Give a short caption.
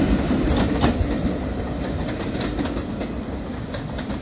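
Train of passenger coaches running past, wheels clicking over the rail joints, the rumble fading steadily as it draws away.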